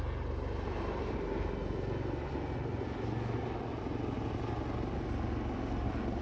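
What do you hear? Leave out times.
AgustaWestland AW159 Wildcat helicopter flying a display pass, a steady rotor and turbine noise.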